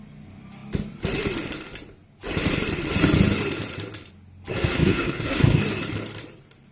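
Sewing machine stitching a second strip of piping onto the first along the existing seam, in four short runs that start and stop: one brief, two of about two seconds each, and another starting near the end.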